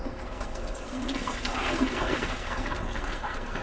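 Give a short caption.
Cooking water poured from a pot into a perforated metal colander of boiled cabbage, splashing and draining steadily.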